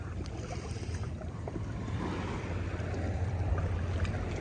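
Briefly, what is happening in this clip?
Shallow seawater lapping and sloshing softly, rising and falling in slow swells, with a steady low hum underneath.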